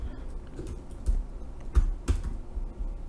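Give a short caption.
Typing on a computer keyboard: a run of irregular keystroke clicks.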